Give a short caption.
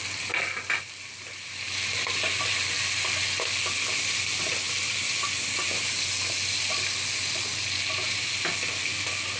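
Chopped tomatoes going into sautéed pork and onion in hot oil in a stainless steel pot.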